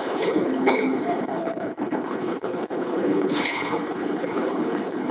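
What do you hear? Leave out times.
Restaurant hubbub, a steady murmur of distant voices, with several light clinks of dishes and glassware.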